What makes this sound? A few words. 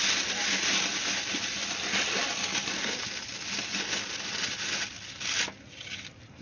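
plastic bag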